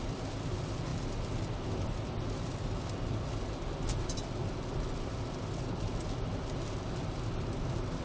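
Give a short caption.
Steady road noise inside a moving car on a wet motorway: a low rumble from engine and tyres with a fainter hiss above it.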